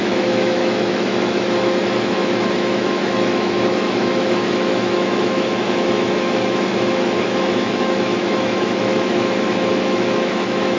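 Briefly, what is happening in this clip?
Laser cutter running as it cuts 1/2-inch birch: a loud, steady machine hum and whir with a few constant tones, unchanged throughout.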